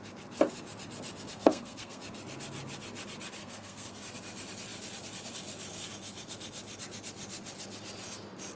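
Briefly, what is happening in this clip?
Scrubbing grime off the aluminium crankcase of a 1958 Harley-Davidson Sportster engine by hand.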